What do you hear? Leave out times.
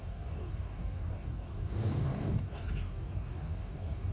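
Inside a car driving slowly along a flooded street in the rain.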